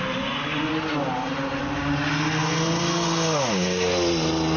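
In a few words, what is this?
car engine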